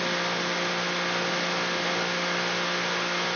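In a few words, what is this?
pressure washer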